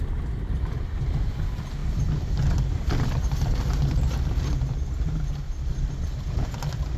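Car's in-cabin road rumble while driving over a rough, broken mountain road, with a few sharp knocks and rattles from the uneven surface.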